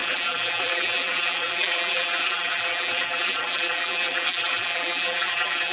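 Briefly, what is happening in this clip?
Iroaster 600 coffee roaster running mid-roast: a steady whir of its fan and drum motor with beans tumbling inside.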